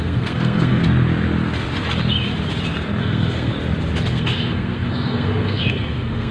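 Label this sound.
birds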